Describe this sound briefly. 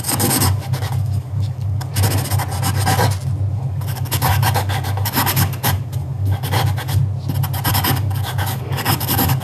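Pencil writing on paper: irregular scratching strokes in short runs with brief pauses between them, over a steady low hum.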